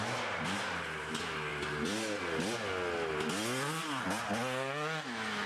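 2017 TM Racing MX250 250cc two-stroke dirt bike riding past, its engine revving up and down again and again, with a deep drop in revs and a climb back up about four seconds in.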